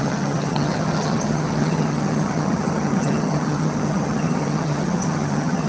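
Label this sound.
ambient noise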